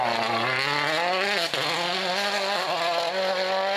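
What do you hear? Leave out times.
Toyota Yaris WRC rally car's 1.6-litre turbocharged four-cylinder engine accelerating hard out of a hairpin.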